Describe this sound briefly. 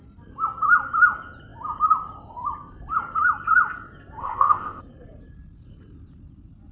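Bird calls.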